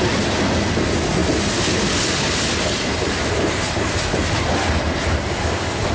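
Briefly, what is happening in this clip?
Freight train's open-top hopper cars rolling past close by.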